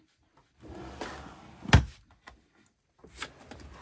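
Drawers of a white storage drawer unit: one drawer slides shut and closes with a loud thump about two seconds in, then a lower drawer is pulled open with a few lighter clicks near the end.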